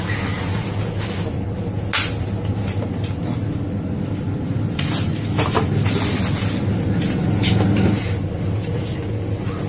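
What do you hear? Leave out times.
A few sharp knocks and clatters of small objects being handled.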